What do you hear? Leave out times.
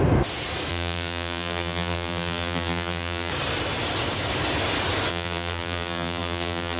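Gravity-feed automotive paint spray gun hissing steadily as compressed air atomises the paint.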